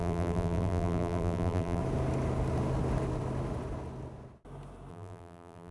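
Bass boat's outboard motor running at speed, a loud steady engine drone with a rush of wind and water. About four and a half seconds in it drops abruptly to a quieter, steady engine hum.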